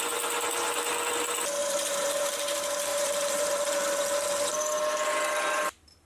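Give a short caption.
Vertical milling machine drilling a starter hole into a mild steel block, the spindle running with a steady tone.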